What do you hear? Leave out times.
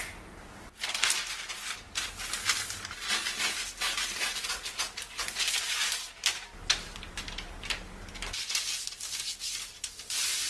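Parchment paper rustling and crinkling as a sheet is folded, creased and smoothed on a wooden cutting board.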